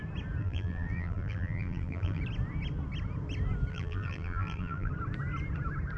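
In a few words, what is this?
bird flock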